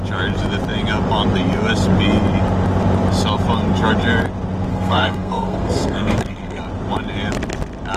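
Steady engine and road drone inside the cabin of a 1998 Jeep Cherokee on the move, with a man's voice sounding in bits over it.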